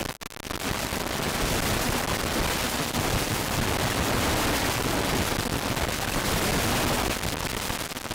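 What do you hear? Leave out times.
Extremely loud, heavily clipped distortion noise, a harsh static-like blast filling every pitch: an "earrape" edit with the audio overdriven past recognition.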